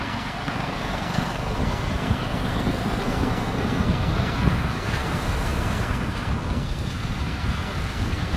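Dirt bike engine running while riding, with wind buffeting the microphone.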